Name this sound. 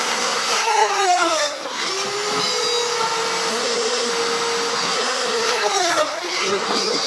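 power tools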